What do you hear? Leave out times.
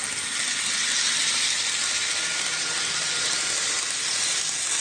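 Bachmann HO-scale Santa Fe EMD F7 locomotive running around its track, its small motor and gears whirring with a light mechanical rattle.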